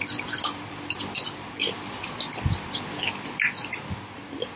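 Close-up mouth sounds of chewing a crispy fried cricket: many small irregular wet clicks and crackles.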